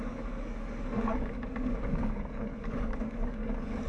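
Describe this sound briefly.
Cessna 152's four-cylinder engine and propeller drone steadily, heard from inside the cockpit, during the approach and landing.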